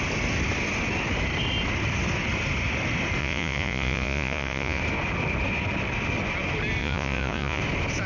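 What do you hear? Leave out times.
Steady wind and road noise from riding a motorcycle at speed, the rushing air loud on the microphone.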